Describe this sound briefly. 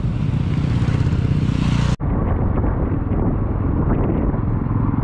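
Motorcycle riding along the road: engine running under a heavy rush of wind noise. The sound changes abruptly several times, as short riding segments are joined together.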